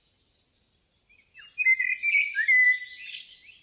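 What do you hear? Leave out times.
Songbirds singing: a busy run of quick chirps and warbled phrases.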